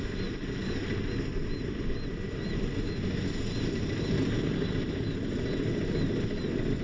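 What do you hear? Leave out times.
Kubota DC-70 Plus rice combine harvester working: its diesel engine and threshing machinery running steadily under load as it cuts rice.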